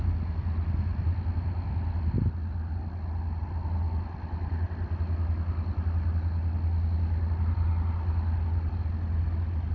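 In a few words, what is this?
train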